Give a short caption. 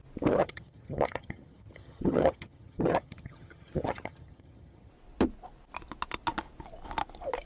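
Close-miked eating sounds: wet mouth clicks and smacks.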